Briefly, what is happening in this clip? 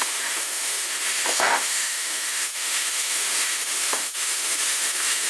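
Chow mein noodles and vegetables sizzling in hot oil in a metal kadhai on a high flame, stirred and tossed with a wooden spatula, with a few brief knocks of the spatula against the pan.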